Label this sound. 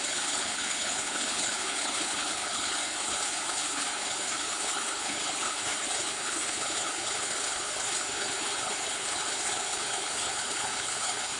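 engine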